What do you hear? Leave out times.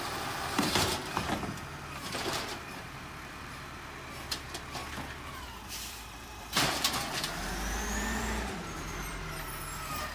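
Garbage truck engine running with a whine that rises and falls, broken by about six loud bangs as trash bins are slammed against the truck's hopper. Late on, the engine surges louder with a deep rumble.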